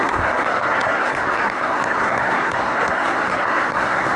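Audience applauding steadily, a dense patter of many hands clapping with single sharper claps close by standing out.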